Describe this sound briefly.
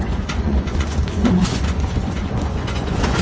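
Low rumble of a room shaking in an earthquake.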